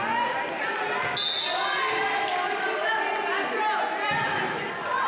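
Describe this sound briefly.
Volleyball rally in a gym.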